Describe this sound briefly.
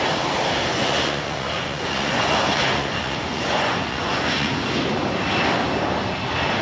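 Jet engines of an Embraer E175 (GE CF34 turbofans) at takeoff power on the takeoff roll.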